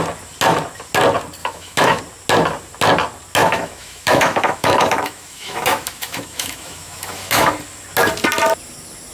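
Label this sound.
knocking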